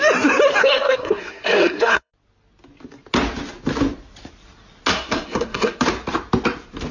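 A voice gives short cries that rise and fall, then breaks off. After a brief silence comes an irregular run of sharp taps and clicks, several a second.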